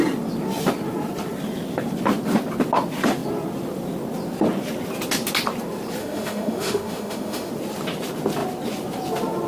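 Bricks being set down by hand around a brooder ring, giving scattered knocks and clacks, the sharpest about three seconds in and again a little after four and a half seconds.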